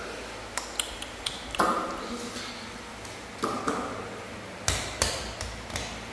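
A series of about six sharp knocks or taps, irregularly spaced, each with a brief ringing tail.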